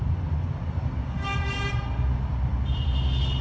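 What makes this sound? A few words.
horn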